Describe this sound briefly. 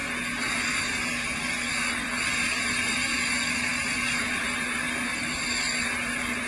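Personal watercraft (jet ski) engine running steadily at speed under a wide rush of wind and water noise.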